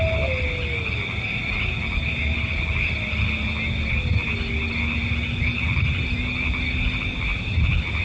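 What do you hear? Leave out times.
Night-time lakeshore ambience: a steady, high-pitched chorus of calling frogs throughout.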